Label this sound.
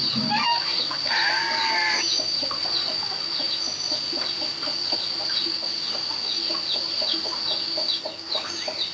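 rooster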